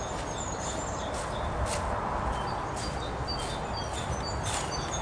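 Small birds chirping and singing in short high notes over a steady outdoor hiss, with a few soft crunches of footsteps on the leaf-covered track ballast.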